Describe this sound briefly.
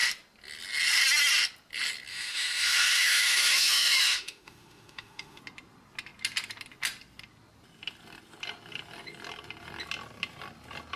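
Rusty two-speed enclosed breast drill being hand-cranked.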